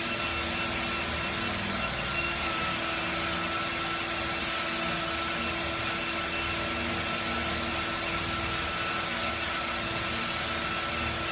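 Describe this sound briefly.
Cordless DeWalt drill running steadily at medium speed with light feed pressure, its quarter-inch bit cutting through half-inch steel and throwing chips. The sound is a steady whine at several fixed pitches over a hiss.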